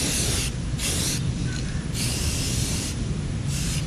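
Aerosol spray can of rust-converting primer hissing in four short bursts, the longest about a second, as it coats the lower edge of a car door. A steady low rumble runs underneath.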